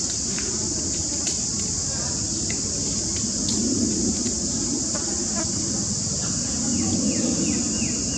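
Steady high-pitched drone of insects, with a low rumble beneath. Near the end there is a quick run of about six short high chirps.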